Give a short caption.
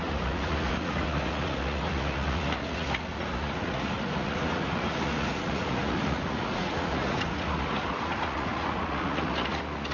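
Steady running noise of a moving vehicle heard from on board: a continuous low rumble under broad road or track noise.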